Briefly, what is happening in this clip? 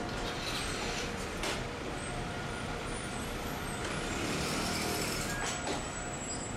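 Steady city street traffic noise, with motor vehicles such as buses and cars running past.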